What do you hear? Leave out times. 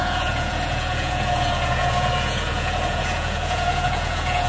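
New Holland 3630 tractor's three-cylinder diesel engine running steadily under load at low revs, around 1200–1300 rpm, while driving a rotary super seeder through stubble: an even drone with a steady whine above it.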